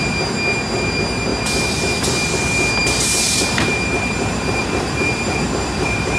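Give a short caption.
Diaper production line machinery running steadily, with a constant high whine over a low rumble.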